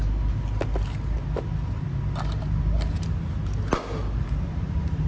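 Hand handling metal tools and plastic wrap: a few light clicks and rustles, then one sharp click about three and a half seconds in, over a steady low background rumble.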